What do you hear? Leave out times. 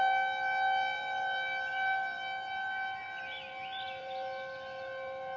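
Federal Signal outdoor warning siren sounding a steady alert tone: several pitches held together as a flat, unwavering chord, with no rise or fall in pitch, while the loudness swells and dips.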